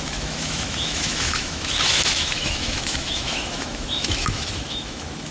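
Footsteps and rustling in undergrowth, with one sharp click about four seconds in.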